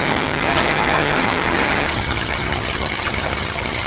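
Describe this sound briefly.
A swollen river in flood rushing and churning over rapids, a loud, steady roar of water. The sound changes abruptly between takes.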